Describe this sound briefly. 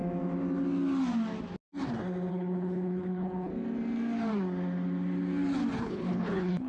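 Racing pickup trucks running flat out during qualifying, passing one after another, each engine note dropping in pitch as it goes by, over a steady engine drone.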